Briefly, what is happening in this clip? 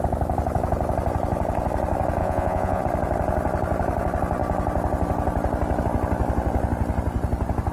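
Steady mechanical droning with a fast pulse, like an aircraft rotor.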